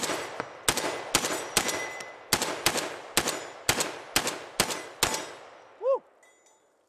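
Rock Island Armory VR80 gas-piston semi-automatic 12 gauge shotgun fired rapidly from its 19-round magazine, about two shots a second, each shot trailing off in echo. The string stops about four and a half seconds in, and one more shot comes at the very end.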